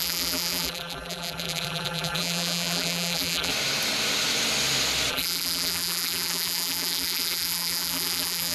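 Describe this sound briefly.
Pneumatic jackhammer breaking up street asphalt, hammering loudly and continuously at a rapid rate.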